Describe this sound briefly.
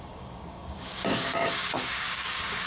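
Battered mugwort deep-frying in a small pan of oil.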